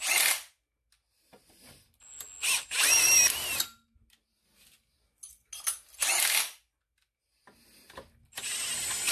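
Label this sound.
impact tool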